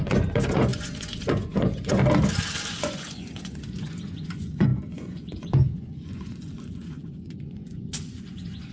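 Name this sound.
pouring seeds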